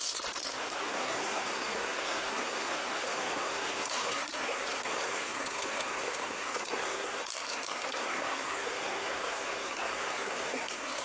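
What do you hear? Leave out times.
Shallow stream running over stones, a steady rushing of water.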